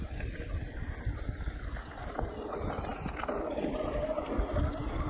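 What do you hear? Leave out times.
Ride noise of a Giant Reign E+ electric mountain bike on a dirt trail: wind buffeting the camera microphone over the rumble of tyres, with a few sharp rattles and clicks from bumps.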